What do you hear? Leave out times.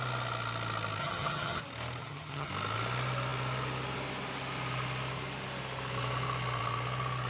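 JCB backhoe loader's diesel engine running as the machine pushes and lifts earth, its low drone stepping up and down in pitch with the throttle and briefly dropping away a few times.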